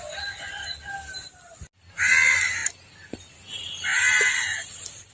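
A crow cawing twice, two harsh calls about a second and a half apart.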